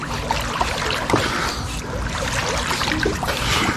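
Swimming-pool water splashing and lapping, stirred by a Miniature Schnauzer dog-paddling and a man swimming close behind it: a steady run of small splashes, with a slightly louder splash about a second in.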